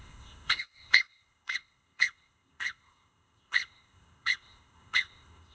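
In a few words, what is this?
marmot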